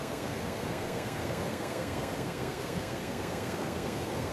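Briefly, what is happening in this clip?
Highland river rushing over a rocky ledge into a pool: a small waterfall's steady roar of white water, with no change throughout.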